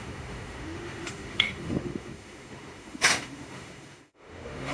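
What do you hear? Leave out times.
Hammer blows on a steel crankshaft assembly held in a lathe chuck.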